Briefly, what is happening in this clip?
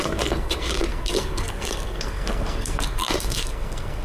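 Two people crunching and chewing crispy chicharon bagnet (deep-fried pork belly bites), a rapid, uneven run of sharp crunches from each bite and chew.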